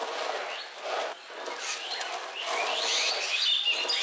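Outdoor ambience: a steady background hiss with small birds chirping, short high chirps coming more often in the second half.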